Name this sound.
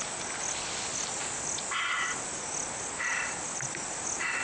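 insects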